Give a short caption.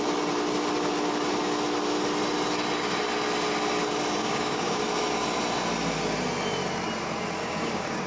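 Countertop blender running steadily, puréeing fried chiles and green tomatoes into salsa.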